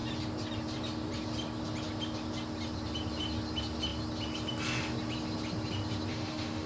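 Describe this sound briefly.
Birds calling continuously in a wading-bird rookery, a dense, irregular chatter over a steady low hum.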